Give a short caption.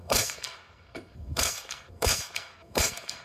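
Four suppressed 9mm shots from a Foxtrot Mike 10.5-inch AR-15 upper firing Federal 147-grain ammunition through a suppressor, each a sharp crack with a short echo.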